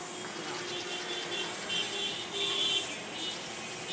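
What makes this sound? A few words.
loader engine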